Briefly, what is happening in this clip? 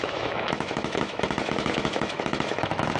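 Automatic gunfire in repeated rapid bursts of several rounds each.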